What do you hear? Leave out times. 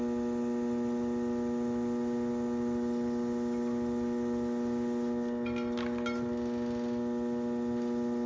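Electric potter's wheel running with a steady electrical hum, a stack of even overtones, while a trimming tool works a leather-hard clay pot.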